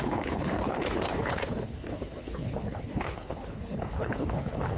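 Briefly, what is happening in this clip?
Loud wind buffeting the microphone, mixed with road noise from a car moving at highway speed, gusting unevenly.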